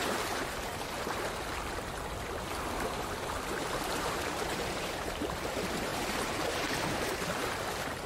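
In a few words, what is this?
running water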